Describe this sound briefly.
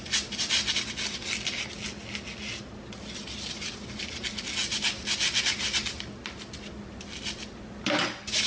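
A small stiff-bristled brush scrubbing a wet plastic wide-tooth comb in quick back-and-forth strokes, the bristles scratching across the teeth, with a few short pauses.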